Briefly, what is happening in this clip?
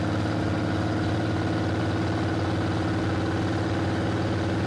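An old Harley-Davidson flathead V-twin motorcycle engine running in gear at low revs while it is used to brake the bike.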